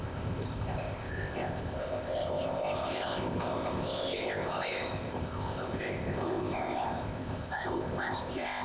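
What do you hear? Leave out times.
Indistinct talking in a reverberant school gymnasium: voices away from the microphone, one of them asking a question, with audience murmur behind.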